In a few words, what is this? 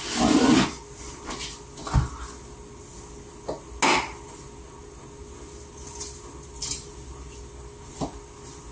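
kitchen containers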